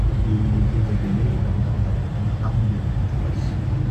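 Steady low rumble of room background noise, with faint voices murmuring over it.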